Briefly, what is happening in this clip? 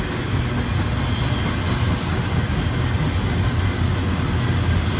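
Double-stack container train's well cars rolling steadily past on the rails, a continuous rumble of wheels on track.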